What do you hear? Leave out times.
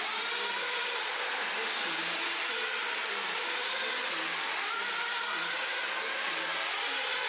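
Several radio-controlled off-road racing cars running together on a track, their small motors constantly rising and falling in pitch as they accelerate and brake, overlapping one another.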